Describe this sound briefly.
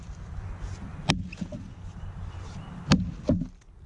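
Vintage Kelly True Temper Wood Slasher boy's axe, a Dayton pattern head of 2.25 pounds, chopping into a downed log as it is bucked.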